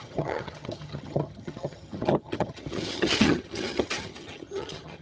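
Leather work boots walking on stone pavers: a run of irregular footsteps, knocks and scuffs.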